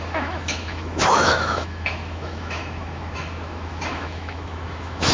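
A man's heavy, forceful breaths as he strains hanging from a pull-up bar: two loud exhales, about one and a half seconds in and near the end, with faint short ticks between them.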